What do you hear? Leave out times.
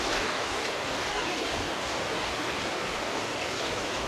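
Shallow stream running over rocks in a riffle.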